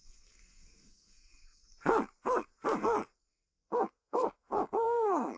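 Mouth-blown owl hooter (turkey locator call) imitating a barred owl's 'who cooks for you, who cooks for you-all': two quick groups of short hoots that each rise and fall in pitch, ending in one long drawn-out note that falls away. It is blown loud to make a roosted gobbler shock-gobble.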